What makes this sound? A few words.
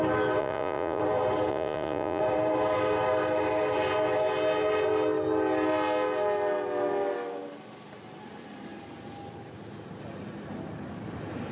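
train horn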